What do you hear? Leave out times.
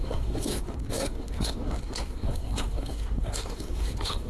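Close-miked eating of crisp pan-fried stuffed flatbreads: crunchy bites into the fried crust and chewing, many sharp crunches in a row.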